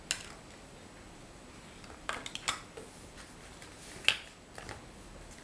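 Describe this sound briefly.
Small metal cat food tins being set down and knocked together, with scattered sharp clicks.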